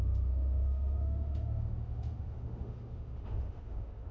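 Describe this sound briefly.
Volvo B7TL double-decker bus on the move, its Volvo D7C six-cylinder diesel and driveline whine heard from the upper deck.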